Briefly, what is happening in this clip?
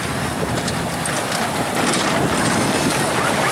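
Pickup truck with a front plow blade driving close by while pushing snow. The engine grows louder as the truck approaches.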